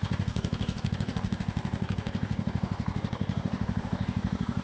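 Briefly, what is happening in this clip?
Yamaha TW200's single-cylinder four-stroke engine idling steadily with an even beat.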